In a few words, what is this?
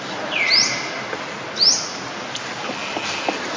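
bird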